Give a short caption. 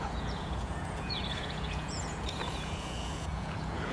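Outdoor ambience of small birds chirping and singing, with many short calls scattered throughout over a steady low hum.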